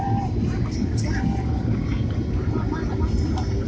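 Steady low rumble of engine and airflow noise inside the cabin of a Boeing 767 airliner on its approach descent.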